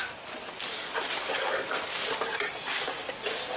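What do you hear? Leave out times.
Scattered light clicks and knocks of a plastic oil funnel being handled and lifted out of a mower engine's oil fill.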